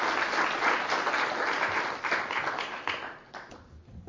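Audience applauding, a dense patter of clapping that dies away a little over three seconds in, ending with a few scattered last claps.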